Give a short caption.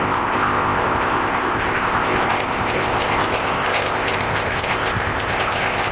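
Heavy rain falling with a steady, even hiss, with city traffic running beneath it.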